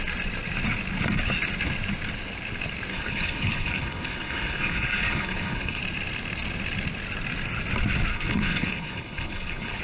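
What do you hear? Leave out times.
Mountain bike rolling down a rough gravel road: a steady rumble and rattle, with two sharp knocks.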